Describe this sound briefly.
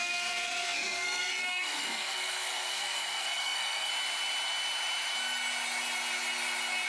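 Bosch Colt trim router on a CNC machine milling bamboo with a quarter-inch two-flute bit: a steady, loud motor whine with cutting noise.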